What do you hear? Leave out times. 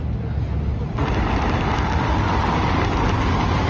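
City street traffic: a steady hum of cars and taxis.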